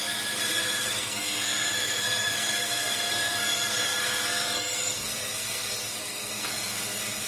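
Bandsaw running and cutting wooden knife handle scales: a steady motor hum with the whine and rasp of the blade in the wood. The higher whine drops away a little past halfway as the saw runs on.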